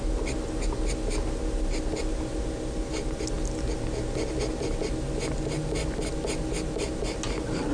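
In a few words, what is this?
coloured pencil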